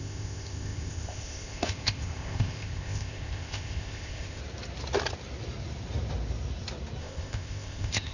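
A few scattered metallic clicks and clinks from a ring spanner tightening the 14 mm steering-column bolts, over a steady low rumble.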